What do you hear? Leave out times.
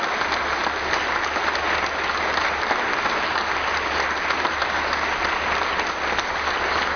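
Congregation applauding.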